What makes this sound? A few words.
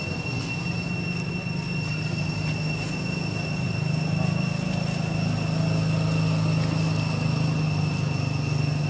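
vehicle engine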